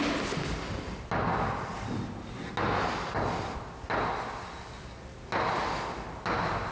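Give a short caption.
Chalk drawing lines on a chalkboard.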